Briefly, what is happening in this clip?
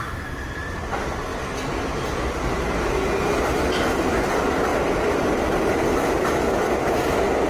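A New York City subway train of R62A cars pulling out of the station, its running noise building as it picks up speed and moves off.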